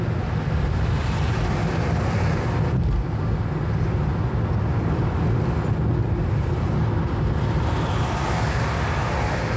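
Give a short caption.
Steady low road and engine rumble inside a car's cabin at motorway speed. The tyre and wind hiss swells up and fades several times as other traffic goes by.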